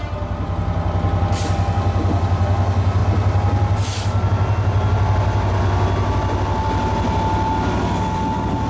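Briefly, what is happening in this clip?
Diesel train running past with a steady low engine drone.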